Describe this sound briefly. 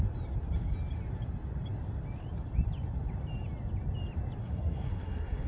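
Wind rumbling on the microphone.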